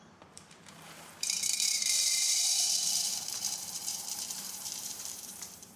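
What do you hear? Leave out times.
Whole coffee beans poured from a bag into a coffee grinder's clear hopper.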